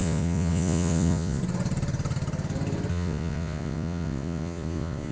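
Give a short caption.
An engine running steadily, its revs rising and falling repeatedly.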